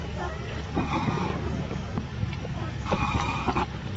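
Macaque calls: two short cries, about a second in and again near the end, with scattered light clicks in between.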